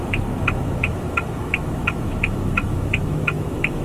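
Haval Dargo turn-signal indicator ticking steadily, about three ticks a second, over a low engine and cabin hum. The indicator is on to tell the automatic parking system which side to search for a space.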